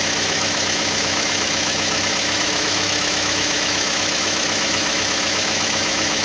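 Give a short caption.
A steady engine idling sound, standing in for the cardboard toy bus's engine.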